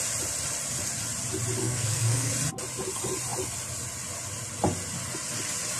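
Onion-tomato curry with gram-flour dumplings sizzling steadily in a metal kadai, with a little water just added to keep it from catching, as a spatula stirs it. A light tap of the spatula on the pan comes about three-quarters of the way through.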